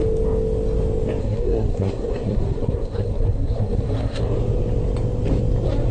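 Small irregular crunches and clicks of someone eating dahi golgappa, the crisp puri shells filled with curd breaking in the mouth, over a steady faint hum.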